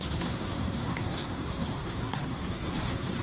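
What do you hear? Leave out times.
Single-burner camp stove on a gas canister burning under a skillet with a steady hiss.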